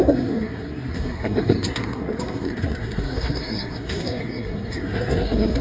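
Domestic pigeons cooing, with a few short high chirps about three seconds in.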